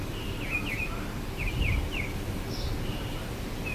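A small bird chirping repeatedly, short high notes in quick groups of two or three, over a low outdoor background rumble that swells briefly about two seconds in.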